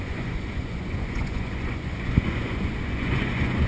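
Low, steady rumble of wind and choppy water against a camera held at the water's surface, with one faint knock a little past halfway.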